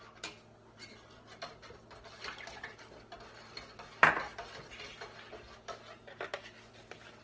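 Kitchen utensils and dishes clinking and clattering in irregular small knocks, with one louder clank about three and a half seconds in.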